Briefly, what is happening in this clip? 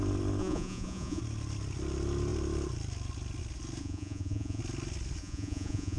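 Honda CRF100 dirt bike's small single-cylinder four-stroke engine riding under load, the revs climbing and dropping again and again with the throttle and gear changes.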